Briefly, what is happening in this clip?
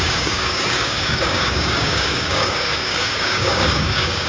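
Indoor bike trainer and drivetrain running under hard pedalling near 340 watts: a steady whirring rumble.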